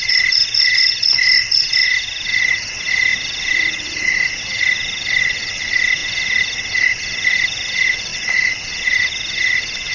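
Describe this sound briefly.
Night chorus of crickets and other insects.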